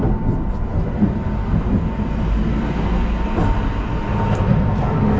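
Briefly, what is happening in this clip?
Kintetsu Ise-Shima Liner electric train running at speed, heard inside a passenger car: a steady low rumble of wheels on rail with a faint steady whine and light rattles.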